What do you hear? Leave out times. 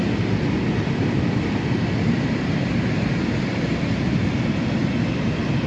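Freight train of silo wagons, hauled by an electric locomotive, rolling past.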